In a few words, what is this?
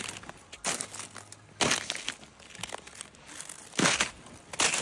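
footsteps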